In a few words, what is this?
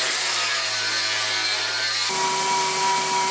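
grinder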